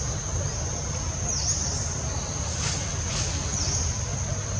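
Insects buzzing in a steady high-pitched drone that dips briefly in pitch a little under every two seconds, over a low outdoor rumble.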